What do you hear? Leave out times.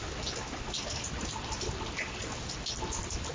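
Light rain with scattered raindrops and drips ticking at uneven intervals; the rain has eased off from a heavy downpour.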